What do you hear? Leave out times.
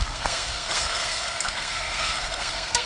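Vegetables sizzling and frying in hot oil in a pot, a steady crackling hiss.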